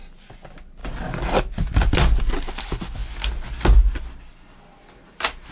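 Cardboard box being torn open: packing tape ripping and flaps pulled back, with rustling and two sharp knocks about one and a half and three and a half seconds in.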